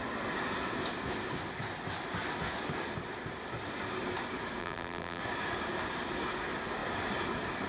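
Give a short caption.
Freight train of open box wagons passing close at speed: a loud, steady rumble of wheels on the rails with a rapid clickety-clack.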